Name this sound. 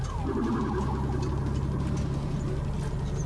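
police siren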